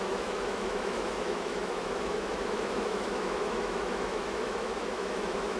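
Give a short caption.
A crowd of honeybees humming steadily at a hive entrance, as a dense stream of bees walks into the hive.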